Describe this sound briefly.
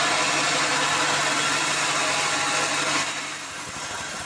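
Vertical band sawmill running and cutting through a mahogany log. A steady motor hum sits under the hiss of the blade, which grows louder and quieter in stretches as the log is fed through.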